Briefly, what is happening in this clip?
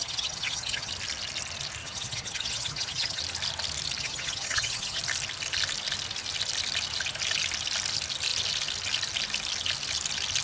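Minced-meat kebab patties frying in hot oil in a pan, a dense sizzle full of small crackles and pops.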